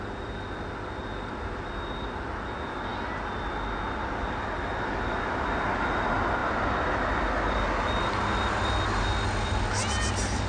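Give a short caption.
Stray cat meowing.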